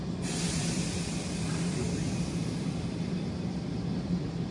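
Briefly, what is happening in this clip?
Toyohashi Railway 1800-series electric train pulling away.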